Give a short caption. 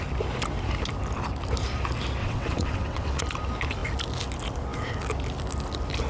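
People eating marinated beef short ribs and noodles: chewing sounds and scattered sharp clicks, over a steady low background rumble.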